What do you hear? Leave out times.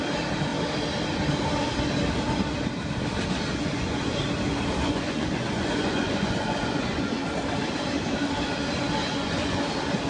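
Freight train of tank cars and boxcars rolling past at close range, its wheels running steadily on the rails.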